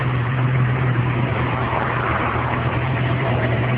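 Probst VM-203 paving machine's engine running steadily, a constant low hum.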